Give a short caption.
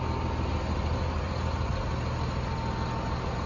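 Caterpillar D6T LGP crawler dozer's diesel engine idling steadily.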